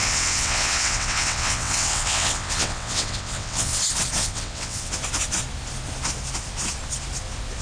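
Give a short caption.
Shredded wood mulch pouring out of a bag onto a pile, a rustling hiss that comes in two spells, with scattered clicks and knocks.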